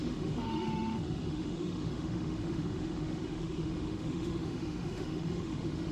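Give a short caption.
A loud, steady low rumble runs under everything, with a few faint crinkles of plastic cling wrap being rolled by hand.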